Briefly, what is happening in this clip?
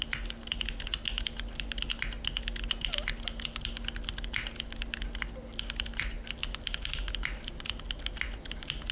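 Steady fast typing on a NEO65 gasket-mount mechanical keyboard with an aluminium plate, no foam, lubed JWICK Molly linear switches and Cherry-profile keycaps: a dense, even run of clacky keystrokes.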